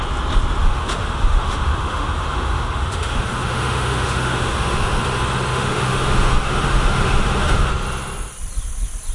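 Safari truck engine running as it drives along a dirt road, with road and wind noise heard from inside the vehicle. About eight and a half seconds in, this cuts off suddenly to a quieter low rumble with a steady high hiss.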